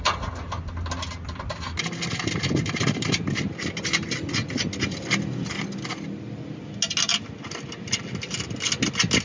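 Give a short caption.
Metal clinks and clicks from bolts, a steel evap canister relocation bracket and a ratchet wrench as the bracket is fitted and tightened to a Jeep Wrangler's frame.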